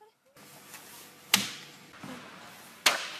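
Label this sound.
paper sign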